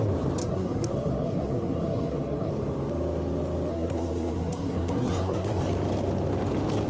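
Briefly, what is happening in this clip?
Maruti Suzuki Alto 800's small three-cylinder petrol engine held at high revs in a low gear, straining up a steep loose gravel climb to keep momentum so the car doesn't stall on the incline.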